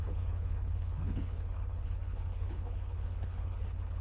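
Semi truck's diesel engine idling, a loud, steady low rumble with a few faint knocks over it. The level drops suddenly near the end.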